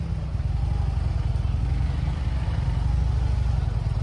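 Harley-Davidson motorcycle's V-twin engine running while under way, a loud, steady low rumble.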